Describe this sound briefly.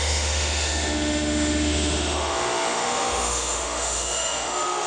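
Woodworking power tool running steadily and cutting a rabbet along the edge of a wooden strip.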